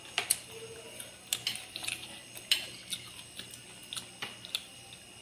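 Sparse, light clicks and taps of a spoon against small ceramic bowls and plates, every second or so, over a quiet room.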